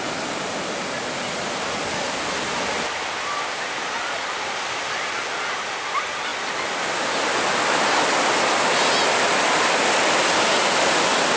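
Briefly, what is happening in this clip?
Surf breaking on the beach.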